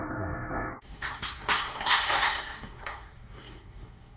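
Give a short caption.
Laptop being smashed.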